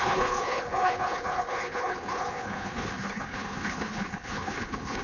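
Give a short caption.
A GEU40 diesel-electric locomotive sounds its multi-tone horn as it passes at speed.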